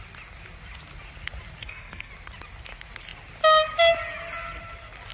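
Train horn sounding two blasts about three and a half seconds in: a short toot, then a longer one that fades away over about a second, over a low background rumble.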